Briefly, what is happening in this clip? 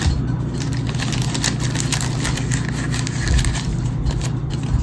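Crinkling, tearing and scissor-like snips of a 2021 Donruss Optic football retail pack's foil wrapper and its cards being handled, in a run of quick small clicks and rustles over a steady low hum.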